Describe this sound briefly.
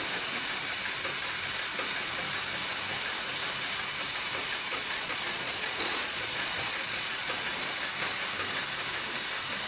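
HIGHTEX automatic buffing-wheel sewing machine running steadily as it stitches a stack of cotton cloth into a polishing wheel: a continuous, even, high-pitched hissing whir at a constant level, with no stops.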